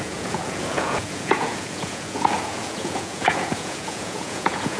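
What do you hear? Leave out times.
Tennis ball being struck and bouncing on a grass court.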